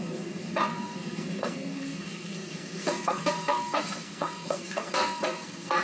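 A spoon stirring chopped onion and garlic frying in oil in a metal pot, knocking irregularly against the pot, some knocks with a short metallic ring, more often in the second half, over a low sizzle.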